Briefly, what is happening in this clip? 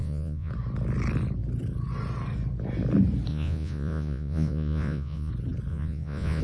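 Tabby cats purring: a steady low rumble.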